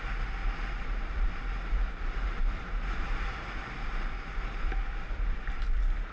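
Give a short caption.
Mountain bike riding fast downhill on a rough trail: tyres rolling over dirt and stones, the bike rattling, with scattered sharp knocks, under heavy wind buffeting on the camera microphone.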